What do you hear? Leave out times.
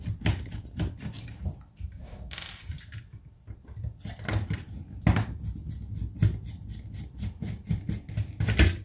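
Irregular small clicks and taps of a Torx screwdriver and fingers working the screws out of a VW California camping control unit's plastic housing, with tiny screws set down on a wooden table as it is taken apart.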